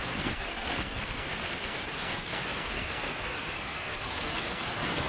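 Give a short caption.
Kingtech K-210 G4 micro turbine running at high power.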